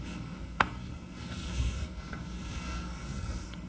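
Chalk scraping across a blackboard as lines are drawn, with a single sharp tap about a second in.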